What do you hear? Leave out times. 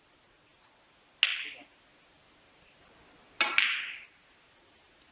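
Snooker balls clicking: three sharp knocks of cue tip on cue ball and ball on ball, the first and last each a quick double click. Each knock rings briefly before dying away.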